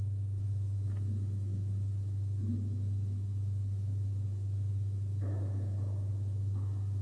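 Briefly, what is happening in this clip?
Steady low electrical hum on the recording, the loudest sound throughout.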